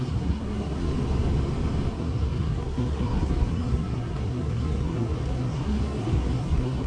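A car in motion, heard from inside the cabin: steady road and wind noise, an even low rumble with no break.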